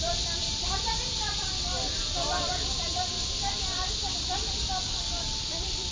延平公園, Taoyuan Dist. - walking in the Park
walking in the Park, Cicada cry, traffic sound
Taoyuan District, Taoyuan City, Taiwan, 27 July 2017